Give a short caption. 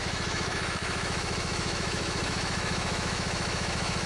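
Briggs & Stratton V-twin lawn tractor engine idling low and steadily, with a slight miss on one cylinder. The owner thinks the miss may come from the ignition or a leaking valve cover gasket.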